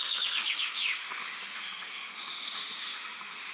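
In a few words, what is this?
bird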